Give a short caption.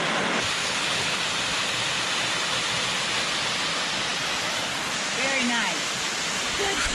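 Steady rushing of a woodland waterfall and its rocky creek cascade.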